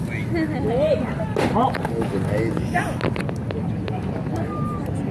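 A single sharp pop about one and a half seconds in, a pitched baseball smacking into the catcher's mitt, followed by a few fainter clicks, with spectators talking around it.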